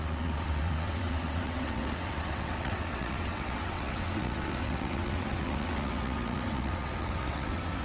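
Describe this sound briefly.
Heavy diesel engines of hydraulic excavators and rigid dump trucks running.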